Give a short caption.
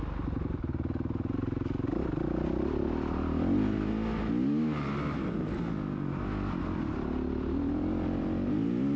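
Dirt bike engine heard from on board while riding, its pitch rising and falling over and over as the throttle is opened and closed.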